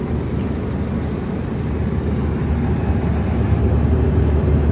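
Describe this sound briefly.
Scania R440 truck's diesel engine idling steadily, heard from inside the cab.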